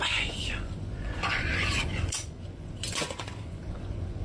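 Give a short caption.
Ring-pull tin can being opened by hand: metallic scraping as the tab is lifted and the lid peeled back, with several sharp clicks of metal.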